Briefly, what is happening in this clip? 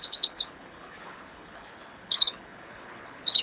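European robin singing.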